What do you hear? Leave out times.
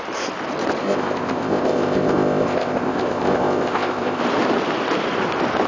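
Steady wind rushing over the camera microphone as a skydiver descends under a parachute.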